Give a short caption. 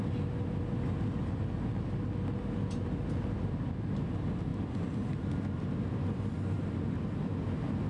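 Steady cabin noise inside an Airbus A319 descending on approach: the rush of airflow and the engines running, heard from a window seat over the wing, with a faint steady hum.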